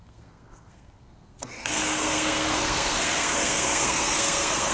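Active 2.0 electric pressure washer spraying water through a 40-degree nozzle: about one and a half seconds in, the trigger is pulled and a loud, steady hiss of spray starts suddenly and holds, with a faint steady hum underneath.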